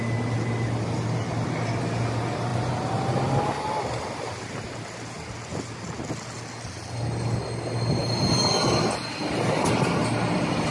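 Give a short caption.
Low-floor tram moving along street track.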